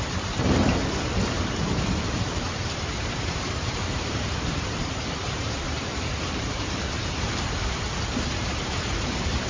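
Heavy rain falling steadily on a city bus, heard from inside the bus as an even hiss, with a brief louder low thump or rumble about half a second in.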